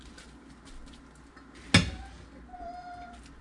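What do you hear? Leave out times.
A plastic spatula scooping cooked white rice onto a plate.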